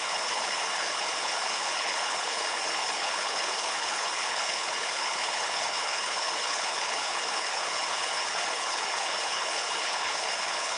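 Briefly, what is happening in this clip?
Film projector running: a steady mechanical whir with a thin high whine over it.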